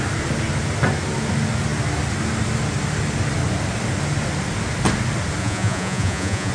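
Steady rushing noise of a tall indoor waterfall pouring down a rock face, with two short clicks.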